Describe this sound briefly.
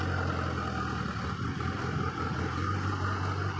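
JCB backhoe loader's diesel engine running steadily under load as its front bucket digs into a pile of sand and soil.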